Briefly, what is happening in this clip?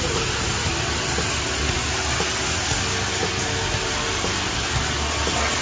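Shower running: a steady hiss of water spraying onto the tiled floor of a small shower stall.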